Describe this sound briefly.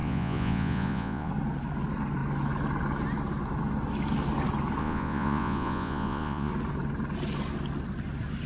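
A steady engine drone, running evenly throughout, with noisy rushing that swells briefly now and then.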